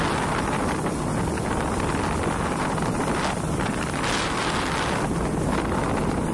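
Steady, loud wind rush buffeting the microphone of a moving motorcycle, with the low rumble of the ride underneath.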